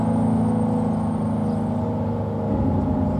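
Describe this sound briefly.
ACA Howler rotating siren winding down.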